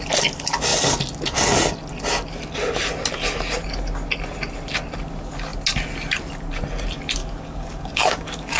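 A person eating up close to the microphone: a couple of slurps of noodles in the first two seconds, then chewing with occasional sharp mouth clicks.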